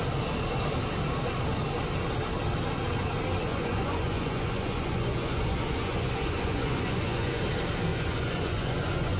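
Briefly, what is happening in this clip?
Boeing 777's twin turbofan engines at takeoff thrust through the takeoff roll and climb-out: a loud, steady jet engine noise, heaviest in the low end.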